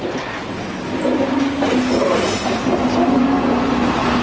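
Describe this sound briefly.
Network Rail test train coaches running close past on curved track, with wheel clicks over the rail joints and brief wheel squeal.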